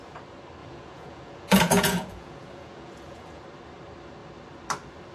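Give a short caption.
A spatula knocking and scraping against a stainless steel sauté pan while rice is stirred.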